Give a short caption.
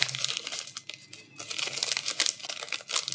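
Clear plastic bag crinkling as hands open it and pull out its contents.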